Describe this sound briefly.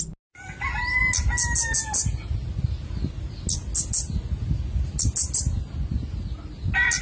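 A caged flowerpecker giving short, very high, sharp chips in quick clusters.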